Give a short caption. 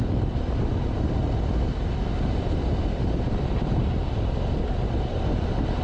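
BMW F700GS's parallel-twin engine running steadily at road speed, under a constant rush of wind on the microphone.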